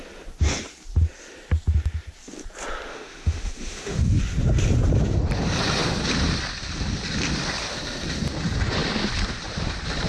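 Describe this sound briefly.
Skis scraping and chattering over chopped-up packed snow on a downhill run, with wind rumbling on the microphone and occasional knocks from bumps.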